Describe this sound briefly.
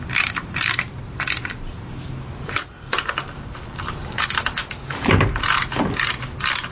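Socket ratchet clicking in quick runs as the ignition coil bolts are run down and tightened, with brief pauses between runs.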